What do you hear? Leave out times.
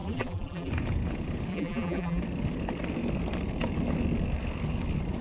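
Diamondback Atroz 3 mountain bike rolling down a dirt forest singletrack: steady tyre rumble, wind on the microphone and small rattles from the bike.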